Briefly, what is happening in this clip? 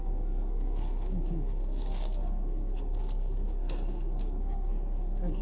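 Car engine running, heard from inside the cabin, as the car creeps forward and waits.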